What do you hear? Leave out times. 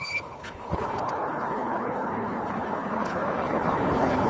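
Wind buffeting the microphone with road noise while riding an electric bike.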